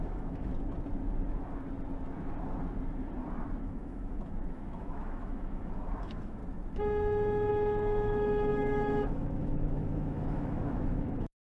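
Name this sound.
car horn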